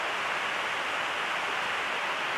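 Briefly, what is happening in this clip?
Steady hiss of background noise, unchanging, with no other sounds.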